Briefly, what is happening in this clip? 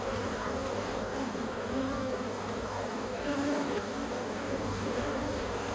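A colony of honey bees humming steadily from an opened hive, the even drone of many wingbeats around a brood frame lifted out during inspection.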